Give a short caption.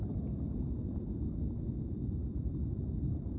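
Deep underwater ambience: a steady, muffled low rumble of water, with faint gurgling bubbles now and then.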